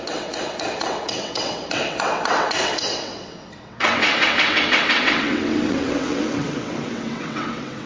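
Hammer blows on a chisel cutting into a wooden block, about three sharp strikes a second, fading out a little past three seconds. About four seconds in, a different stretch of fast, even clicking with a mechanical hum starts abruptly.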